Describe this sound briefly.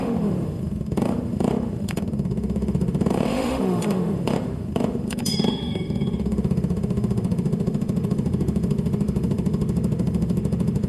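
FKM 3GP's 292cc liquid-cooled single-cylinder four-stroke engine starting up and idling.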